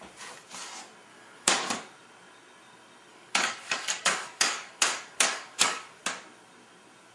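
A toddler striking a kitchen utensil against a small metal pot: two loud clanks about one and a half seconds in, then a quick run of about ten clanks, roughly four a second.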